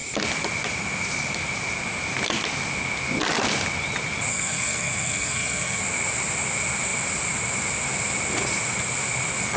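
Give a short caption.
Steady shrill insect chorus in forest, changing pitch a few times. Over it come several sharp wooden knocks and cracks.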